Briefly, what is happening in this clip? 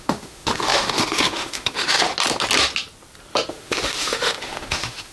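Cardboard box and plastic packaging rustling and crinkling in irregular spells with short pauses, as a toy lightsaber is pulled out of its box.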